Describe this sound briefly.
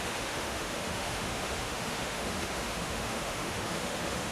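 Small waterfall pouring over boulders into a rocky stream pool: a steady rush of water.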